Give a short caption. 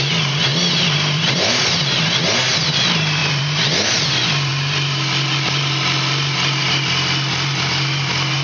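BMW S 1000 XR's 999 cc inline-four, on its stock exhaust, idling steadily and blipped by the throttle a few times.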